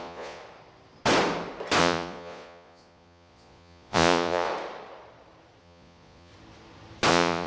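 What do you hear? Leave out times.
AR-15 rifle shots at an indoor shooting range, about twenty in irregular quick succession, some in pairs and triplets, each ringing out in the room.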